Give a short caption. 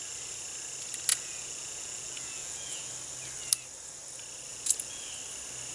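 Outdoor ambience beside a pond.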